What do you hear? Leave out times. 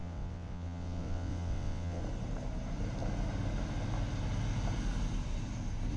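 MAN TGS 33.400 6x4 tractor unit's diesel engine running steadily as the truck drives slowly past and away.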